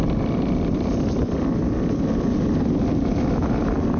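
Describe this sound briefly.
Luge cart rolling fast down a wet concrete track, a steady rumble of its wheels on the concrete mixed with wind rushing over a helmet-mounted camera.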